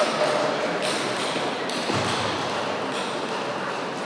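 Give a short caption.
Table tennis rally.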